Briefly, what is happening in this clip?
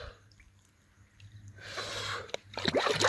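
Water splashing and trickling in three irregular bursts.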